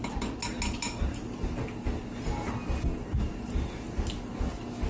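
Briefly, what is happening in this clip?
A metal fork clinking and scraping against king crab legs and a metal serving tray as the crab meat is picked out.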